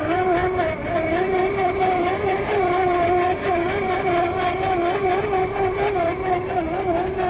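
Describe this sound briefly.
Redcat 35T brushed electric motor and gearbox of a 1/10-scale RC rock crawler whining steadily, the pitch wavering with the throttle as it crawls over rocks.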